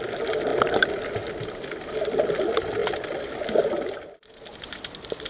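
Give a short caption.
Underwater sound picked up by an action camera in its waterproof housing: dense fine crackling clicks over muffled swishes of water.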